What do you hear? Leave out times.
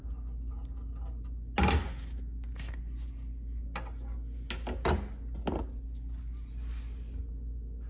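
Steel parts knocking and clinking on a metal workbench as a small steel damper plate and sheet-steel door are handled: scattered sharp knocks.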